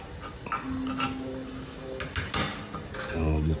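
Light metal clicks and clinks of small engine parts being handled as the carburetor linkage and governor spring are hooked back up, with one sharp click about two and a half seconds in.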